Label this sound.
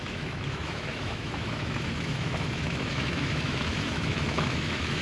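car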